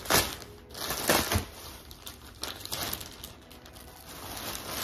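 Plastic mailer bag crinkling and crumpling as hands pull it open. The sound comes in several short rustling bursts, loudest in the first two seconds.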